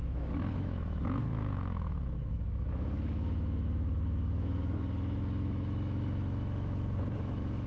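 Harley-Davidson Fat Boy's 117 cubic-inch V-twin engine running under way at low street speed. Its pitch shifts briefly about a second or two in, then holds steady.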